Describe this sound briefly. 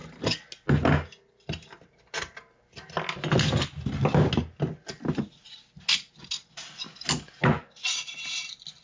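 Rusty steel camper-shell spring lift arms and their hardware being handled and taken apart on a workbench: irregular clanks, clinks and scrapes as metal parts knock together and are set down.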